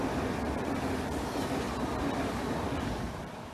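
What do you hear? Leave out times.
Italo high-speed electric train passing through a station at speed.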